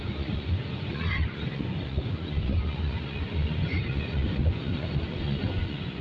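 Motorbike riding along at steady speed: engine running under a continuous rumble of wind buffeting the microphone.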